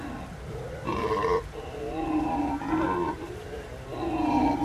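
Black howler monkeys howling: a run of deep, drawn-out calls that swell and fade, with three louder surges about a second and a half apart.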